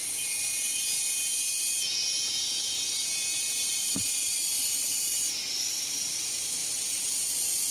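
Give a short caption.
Insects singing.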